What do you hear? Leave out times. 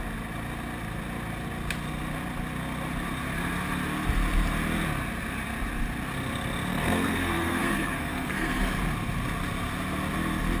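ATV engine running as the quad rides a rough dirt trail, its pitch rising and falling with the throttle.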